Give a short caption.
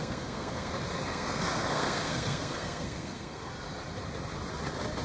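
Freight train of open-top coal hopper cars rolling past close by.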